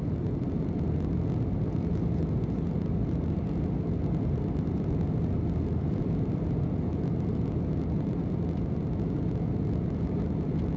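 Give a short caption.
Airliner cabin noise in flight: a steady, low, even drone of engines and rushing air, heard from inside the cabin.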